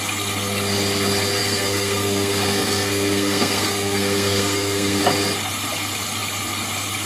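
Indesit front-loading washing machine on its tumble wash: the drum motor whines steadily as it turns the wet laundry, then stops a little after halfway. Water sloshes in the drum over a steady low hum, with a couple of soft knocks as the load drops.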